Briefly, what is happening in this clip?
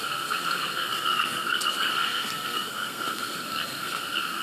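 A faint, steady chorus of many frogs calling together.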